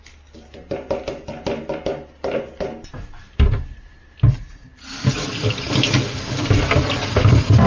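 Light clicks and knocks of hard plastic being handled. From about four and a half seconds in, a kitchen tap runs steadily, splashing water over a clear plastic Dyson vacuum dust bin in a stainless-steel sink as it is rinsed.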